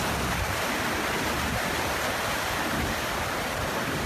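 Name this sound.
ocean waves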